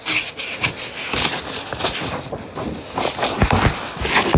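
A phone being handled close to its microphone: irregular rubbing and scraping with scattered light clicks, and two sharper knocks near the end.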